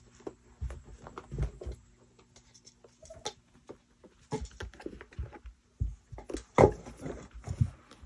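Kittens playing on a carpeted floor, batting and tumbling with a pair of sneakers and toys: irregular soft thumps, scuffs and light clicks, the loudest thump about six and a half seconds in.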